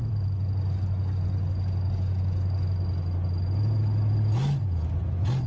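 1973 Ford Mustang's 302 small-block V8 running straight-piped, its exhaust cut off just behind the manifolds, heard loud from the driver's seat while cruising. The steady drone steps up slightly, then rises and falls briefly twice near the end as the throttle is blipped.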